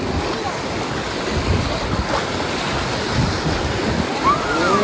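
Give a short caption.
River water rushing through rapids around a boat.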